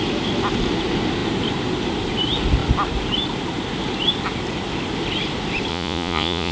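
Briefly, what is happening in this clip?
Birds calling: short, high chirps, most of them rising, scattered irregularly, with a few sharp ticks among them, over a steady low background rush.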